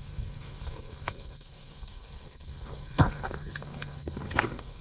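Crickets trilling steadily in one continuous high-pitched note. A couple of soft knocks come about three seconds in and again a little over a second later.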